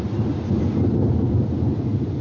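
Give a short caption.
Slow, rumbling thunder.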